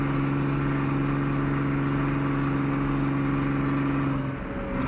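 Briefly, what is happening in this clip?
Fiat 1180 DTH tractor's six-cylinder diesel engine running steadily under load while it pushes a front V-plow through snow, heard from inside the cab.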